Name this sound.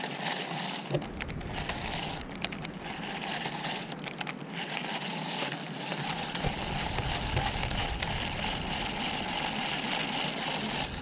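fishing reel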